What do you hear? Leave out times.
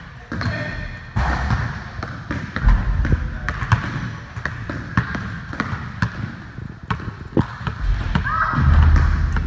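Basketballs being dribbled on a hard gym floor, a steady run of bounces throughout, with indistinct voices underneath.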